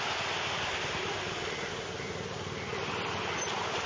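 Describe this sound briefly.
Sea waves breaking and washing in over the shallows, with wind on the microphone.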